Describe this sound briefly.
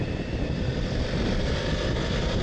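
Motorcycle engine pulling away and accelerating.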